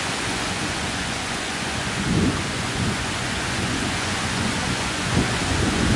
Hiddenseer Str., Berlin, Germany - Summer Thunder Storm, 55min - with baby, drums, magpie
Warm, unsettled weather. This is almost one continuous recording but a prologue and epilogue have been added to give a rounder picture of the storm's effect on Hinterhof life. The prologue - 0'00"/1'57" with baby and thunder - occurred about 10min before the rain started and the epilogue - 53'02"/55'23" with magpie and water drips - took place about 50min after it had finished. In between it's one take. The loudest thunder clap at 42'04" - much closer than all the rest - is heavily overloads the original recording. For this upload I've reduced its level. The distortion is still there but less obvious and doing this means that the rest of the recording can be brought up to a more consistent level.
Deutschland, 2 August 2019, ~16:00